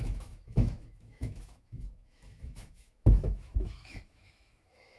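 A series of thumps and knocks from bare hands and feet pushing against a wooden door frame and walls while climbing between them, about eight in all, the loudest about three seconds in as he comes down to the carpeted floor.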